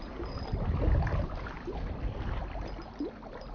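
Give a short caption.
Water splashing and trickling.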